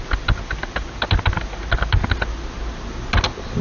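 Typing on a computer keyboard: a string of irregular key clicks, with two sharper clicks close together about three seconds in.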